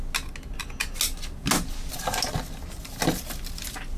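Irregular light clicks and taps of trading cards and hard plastic card holders being handled on a table, the two sharpest just after a second in and shortly before the midpoint.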